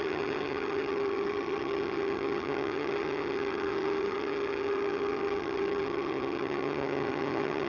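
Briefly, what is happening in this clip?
FPV quadcopter's electric motors and propellers whining steadily in flight, heard from the camera on the quad's own frame. The pitch wavers slightly with throttle changes.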